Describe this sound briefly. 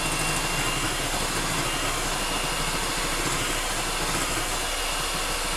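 Electric hand mixer beating brown sugar into pie filling: after a couple of clicks.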